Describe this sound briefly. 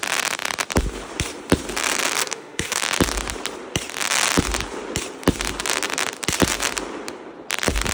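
Fireworks barrage fired close by.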